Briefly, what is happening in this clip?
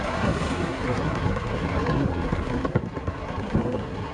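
The Cummins 250 six-cylinder diesel engine of a 1972 AM General five-ton dump truck running steadily, powering the PTO hydraulic hoist as the dump bed is raised and lowered.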